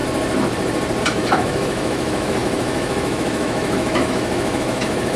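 A few light metallic clicks and knocks from hands working the slab saw's vise and carriage lock, over a steady mechanical hum and hiss.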